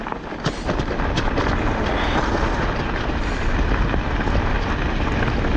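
Wind buffeting the microphone: a steady rumbling hiss that slowly grows louder, with a short click about half a second in.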